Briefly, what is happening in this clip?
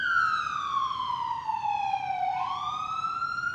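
Fire engine's diesel engine running up as it pulls out.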